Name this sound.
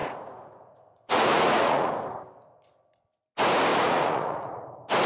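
pistol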